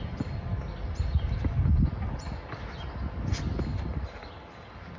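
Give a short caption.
Outdoor ambience: wind rumbling on the microphone, with scattered faint bird chirps and a few soft thumps.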